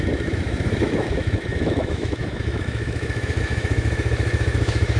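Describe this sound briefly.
Quad (ATV) engine running steadily, heard from on board.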